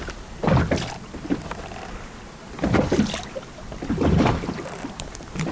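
Small boat at sea: low wind and water noise on the microphone, broken by three short, muffled low sounds about a second in, at three seconds and at about four and a half seconds.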